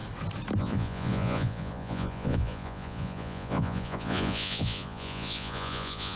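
Handling noise around a car's plastic pollen-filter housing: irregular light knocks and taps, with a brief scraping rustle about four and a half seconds in.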